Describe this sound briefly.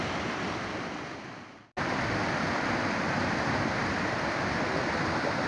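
A muddy, flood-swollen river rushing over rocky rapids in a steady, even rush of water.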